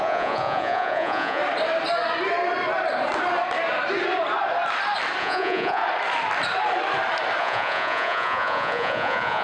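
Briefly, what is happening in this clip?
Indoor basketball game: a basketball bouncing on a hardwood court, with crowd voices and shouts echoing in a large gym.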